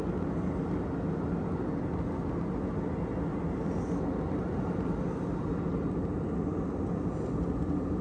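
Steady cabin noise of a jet airliner in flight, heard from a window seat over the wing: the low drone of the engines and rushing airflow, with a steady hum underneath.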